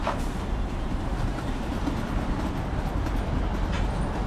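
Steady low rumble with an even wash of noise: city street ambience.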